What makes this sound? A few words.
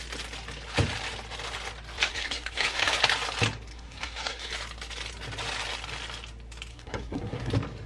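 fridge drawer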